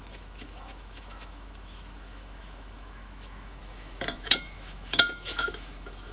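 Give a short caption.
Hand tools clinking against the metal flywheel and fan fins of a Robin EC10 two-stroke engine.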